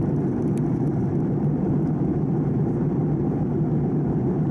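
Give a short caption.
Steady cabin drone of a Fokker 70 in flight, heard inside the cabin beside its rear-mounted Rolls-Royce Tay turbofan, with a constant low hum under the rushing noise.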